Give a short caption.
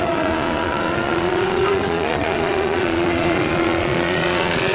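Two Ford Mustang V8s running side by side: a supercharged Terminator SVT Cobra and a bolt-on 5.0 Coyote Mustang.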